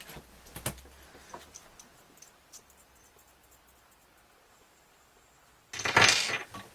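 Small plastic kit parts and a screwdriver being handled on a wooden tabletop: a sharp click about a second in and a few light ticks, then a louder clatter of hard pieces about six seconds in as they are picked up.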